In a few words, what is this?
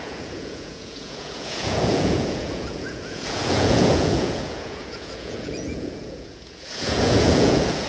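ocean waves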